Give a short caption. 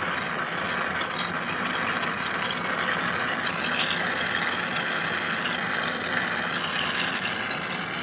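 Jeweller's soldering torch flame hissing steadily while sterling silver is heated for hard soldering.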